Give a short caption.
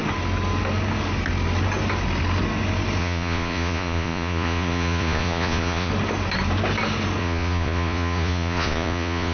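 CAT 432F backhoe loader's diesel engine running steadily.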